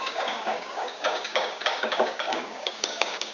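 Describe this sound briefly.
Steel carving chisel pushed by hand into a small wooden figure clamped in a bench vise: a quick run of short scraping clicks as it pares off small chips.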